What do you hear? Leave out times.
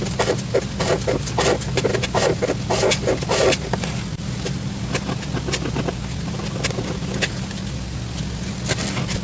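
Pen nib on paper: quick short scratching strokes and light taps as lines are hatched in, coming in busier spells, over a steady low hum.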